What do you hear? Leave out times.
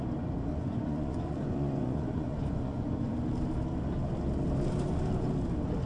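Mercedes-Benz O 530 G Citaro G articulated bus's diesel engine pulling away and accelerating.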